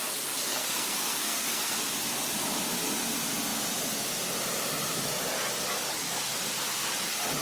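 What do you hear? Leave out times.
Kranzle K7 pressure washer jet blasting water onto a car's tyre and wheel arch, a steady hiss and splatter as it rinses off the pre-foam and loose mud.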